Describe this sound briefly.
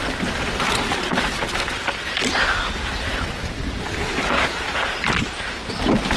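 Mountain bike descending a dirt forest trail, heard from a helmet-mounted camera: steady tyre and wind rumble on the microphone, broken by several sharp clacks and knocks as the bike hits bumps.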